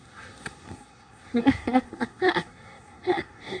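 A voice making several short, soft syllables, a run of them from about one and a half seconds in and two more near the end, with a faint click before them.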